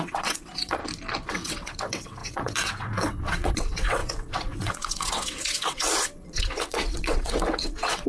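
Close-miked chewing of a mouthful of jjajangmyeon (black-bean-sauce noodles): wet, sticky smacking and many short mouth clicks in an irregular run, with a few louder squelches along the way.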